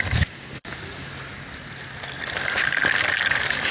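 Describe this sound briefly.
Small homemade toy car running on its electric motor, with a steady high whine over the rattle and scrape of its small wheels on rough ground.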